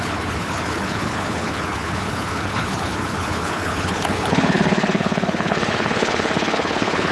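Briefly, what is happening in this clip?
Outdoor street ambience with road vehicles running and passing, over a steady low engine hum.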